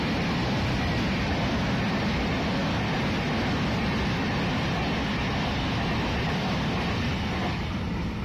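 Shatabdi Express passenger coaches running through the platform at speed without stopping: a loud, steady rush of wheels and air. It eases off near the end as the last coach clears.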